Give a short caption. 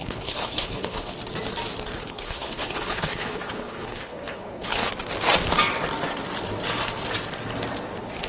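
Graham cracker packaging being handled and opened: irregular crinkling and rustling of wrappers, with a few sharper crackles.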